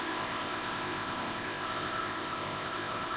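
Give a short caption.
Steady machine hum and hiss, like a running fan, with a few faint steady tones in it.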